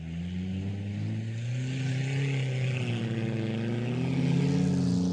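Engine of a front-wheel-drive figure-8 race car running hard on the dirt track, its pitch rising and falling as it accelerates and lifts, growing louder toward the end.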